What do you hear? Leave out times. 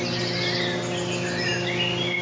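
Birds chirping in short rising and falling calls over a steady low hum.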